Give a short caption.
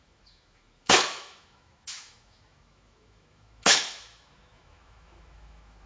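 Red Alert CO2 air pistol firing steel BBs, one shot at a time.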